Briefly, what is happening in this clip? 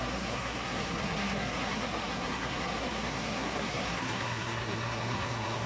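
Farmall 1206 Turbo tractor's turbocharged six-cylinder diesel engine idling steadily.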